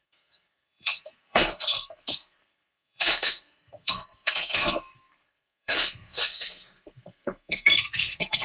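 Hard objects clinking and clattering as they are handled and set down: an irregular run of sharp clinks, some with a brief ringing tone.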